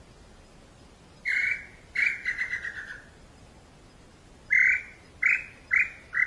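A bird calling with loud, clear whistled notes. About one and a half seconds in comes one note, then a quick falling trill. Some three seconds later come four short notes, each a little closer to the last.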